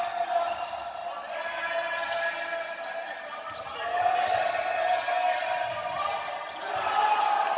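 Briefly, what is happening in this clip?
Basketball bouncing on a hardwood gym floor during play, with voices shouting that echo in the large hall.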